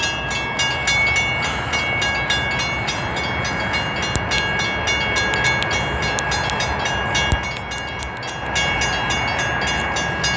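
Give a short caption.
Connecticut Southern freight train rolling past: steady noise of steel wheels on rail.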